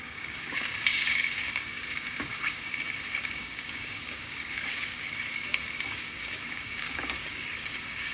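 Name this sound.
frying vegetables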